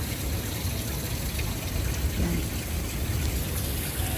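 Steady rushing outdoor noise with a low rumble, and a faint voice briefly about two and a half seconds in.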